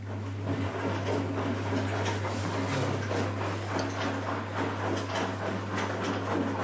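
Ardo A 500L front-loading washing machine in the wash stage of a 60° cotton programme, after the water has heated: the drum motor starts up after a pause with a steady low hum, and wet laundry and soapy water slosh and thud irregularly as the drum turns.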